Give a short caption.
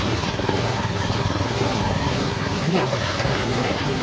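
Grinding machine driven by a 6.5 hp petrol engine, running steadily at constant speed while it grinds material through its screen. The engine drone and grinding noise hold even, with a few sharp knocks scattered through.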